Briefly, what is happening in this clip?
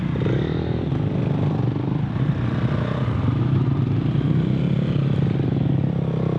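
Several motocross bike engines running and revving as the bikes pull away one after another.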